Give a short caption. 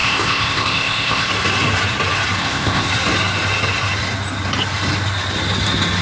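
Wood lathe running with a steady low hum and a whine that drifts slightly in pitch, while a hand-held steel scraping tool cuts into the spinning wooden spindle with a continuous rasping of cutting, swelling and easing as the tool is pressed in.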